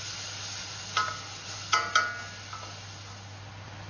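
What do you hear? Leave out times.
Small electric blender motor spinning up with a rising whine and running steadily, chopping onion.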